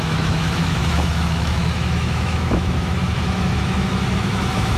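Auto-rickshaw engine running steadily while the three-wheeler is under way, heard loud from inside the open passenger cabin along with road noise.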